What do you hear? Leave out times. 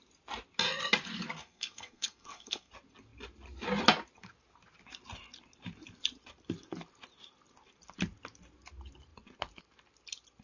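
Close-miked chewing of a cheese pork cutlet curry with rice, with short clicks of a spoon against a plastic bowl.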